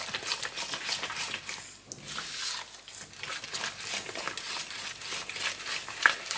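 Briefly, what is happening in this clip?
A silicone spatula stirring thick brownie batter in a plastic bowl: eggs being mixed in with quick, irregular scraping and clicking strokes.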